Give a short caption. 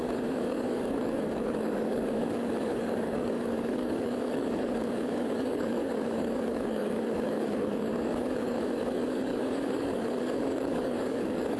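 Airflow rushing over a hang glider and its wing-mounted camera in flight: loud, steady wind noise with a low hum that drifts a little in pitch.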